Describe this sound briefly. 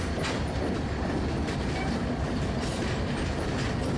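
Freight train of tank cars rolling past with wheels rumbling and clicking over the rails.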